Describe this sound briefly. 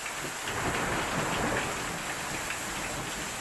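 Heavy hail and rain hitting a porch roof and garden, a dense steady patter full of sharp little impact clicks.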